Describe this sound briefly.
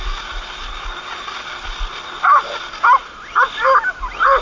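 Dogs barking in short, repeated yaps, in bouts.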